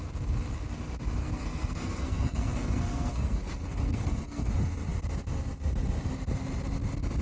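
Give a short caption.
KTM 790 Adventure's parallel-twin engine running while riding, under heavy wind rush on the microphone.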